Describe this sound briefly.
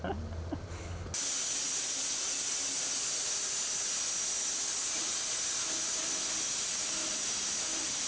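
Band sawmill running.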